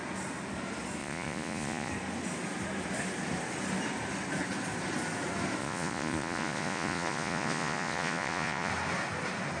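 Small funfair roller coaster's car train running along its steel track close by, a rolling rumble and rattle of wheels that grows louder through the middle.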